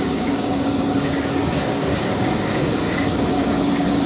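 Blackpool tram running on its rails: a steady rumble with a constant hum, and a few sharp clicks.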